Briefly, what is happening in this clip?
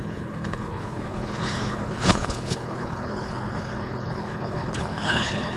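A boat engine drones steadily at an even pitch.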